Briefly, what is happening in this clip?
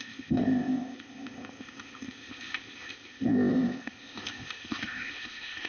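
Muffled underwater sound of an underwater hockey game heard through a submerged camera: rushing water and bubbles swelling as players dive past, with scattered sharp clicks and knocks from sticks, puck and the pool floor.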